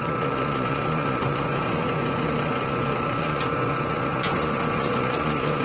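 Steady machine hum, with a few light metallic clicks as the lathe's tool post is adjusted by hand.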